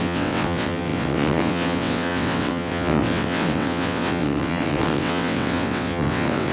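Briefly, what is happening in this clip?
Hexagonal wire mesh (gabion basket) weaving machine running, a loud, steady mechanical clatter of many small knocks as its spools twist the wires into mesh.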